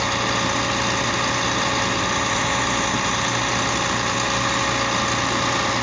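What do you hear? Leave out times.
Orkel MP2000 Compact silage baler-wrapper running steadily: a constant machinery and engine drone with a steady hum, unchanging throughout.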